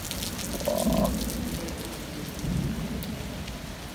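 Heavy rain falling steadily, with many close drops pattering near the microphone. Two low rumbling swells rise over it, the louder about a second in and another near three seconds.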